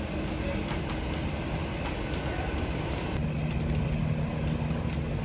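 Dortmund Stadtbahn light-rail car running along the track, heard from inside the car: a steady rolling rumble with faint ticks. A low steady hum comes in about three seconds in.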